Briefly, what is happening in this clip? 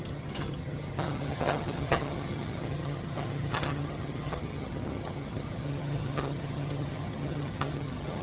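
Whole fish being picked from a wooden crate and laid on a metal wire grill rack over charcoal, giving scattered sharp clicks and knocks, about eight in all. A steady low machine hum runs underneath.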